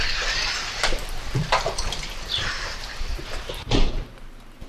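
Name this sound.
door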